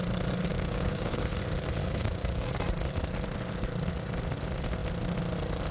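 A motor vehicle's engine running steadily under a constant low rumble.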